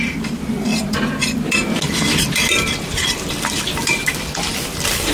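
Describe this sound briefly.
Metal spoon stirring and scraping tomato paste in a stainless saucepan as water is poured in from a kettle: clinks and scrapes over a steady sizzling hiss.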